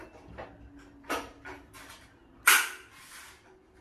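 Zebra-style roller blind's headrail being pushed up into its mounting brackets: a few light clicks and knocks, a sharper knock just over a second in, and a loud snap with a short ringing tail most of the way through.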